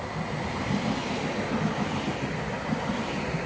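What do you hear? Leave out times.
Stadler FLIRT electric multiple unit passing close by at speed, its wheels clattering over the rail joints in an even rhythm.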